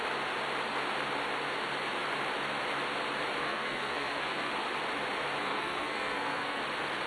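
Steady, even hiss of background noise with a faint low hum underneath. There are no distinct knocks, yelps or other separate sounds.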